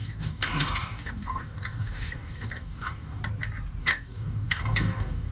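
Screwdriver working a terminal screw on a metal fused safety switch, as a wire is clamped under it: small irregular metallic clicks and scrapes, the sharpest click about four seconds in.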